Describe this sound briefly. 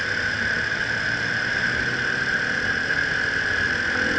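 Motorcycle riding in traffic, heard through a handlebar-mounted camera: a steady high-pitched whine dominates throughout, with the engine's revs rising and falling faintly underneath.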